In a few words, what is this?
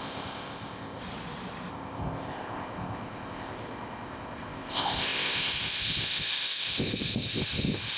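steam locomotive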